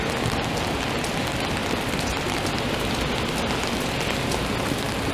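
Steady hiss of rain falling on a wet city street.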